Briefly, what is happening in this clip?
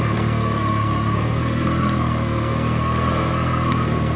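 Motorcycle engine running steadily while riding, with a thin steady whine above the engine note.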